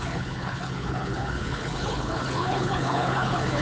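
Street-level voices of several people talking over a steady low hum from a vehicle engine running nearby, with the talk getting busier toward the end.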